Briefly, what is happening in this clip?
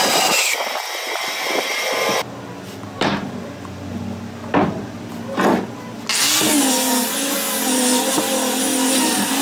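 Electric woodworking power tool running with a steady whine.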